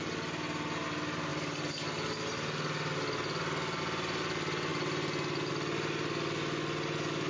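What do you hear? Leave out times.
Small gasoline engine of a motorized round-bale cart running steadily at constant speed. Its tone shifts abruptly a few times.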